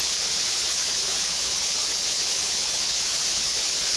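Steady hiss with a low hum underneath and no other events: the background noise of the recording.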